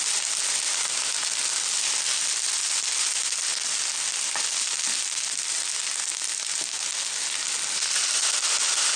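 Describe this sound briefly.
Sliced leeks and garlic sizzling in oil in a nonstick frying pan while being stirred with a wooden spatula.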